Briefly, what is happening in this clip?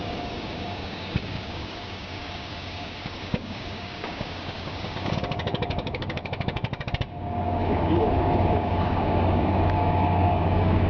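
Industrial machinery running steadily, with a few sharp knocks and clicks.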